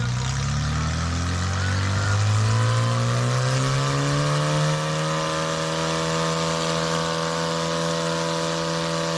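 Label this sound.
tractor engine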